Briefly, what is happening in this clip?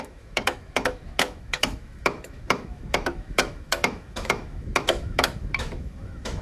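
Mallet striking a wood chisel driven into the plank of a wooden boat hull.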